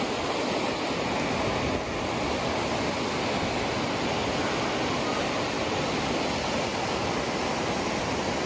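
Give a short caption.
Steady wind buffeting the microphone over the continuous wash of ocean surf on a beach.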